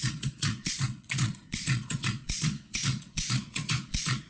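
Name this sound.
typewriter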